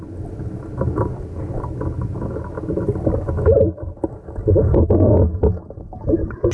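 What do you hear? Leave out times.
Muffled underwater scraping and rumbling of a perforated stainless-steel sand scoop digging into a lake bed, heard from a camera mounted on the scoop.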